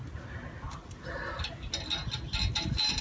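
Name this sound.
hand tools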